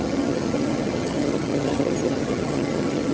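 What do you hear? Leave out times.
Steady mechanical hum with a few sharp clicks.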